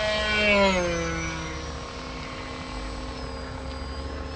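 Electric RC plane's Tower Pro 2408-21 brushless outrunner motor and propeller whining in flight. The whine is loudest about a second in and falls in pitch over the first second and a half, then holds steady.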